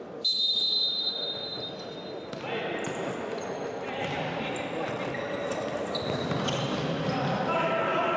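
A referee's whistle blows for about two seconds, starting half a second in, as a futsal match restarts from the centre. Then the ball is kicked and bounces on the hard floor of an echoing sports hall, under players' shouts.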